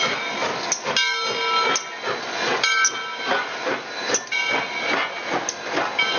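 Steam locomotive No. 630, a 1904 ALCO-built 2-8-0, passing close by with hissing steam and sharp metallic knocks. High ringing tones come and go in short spells over it.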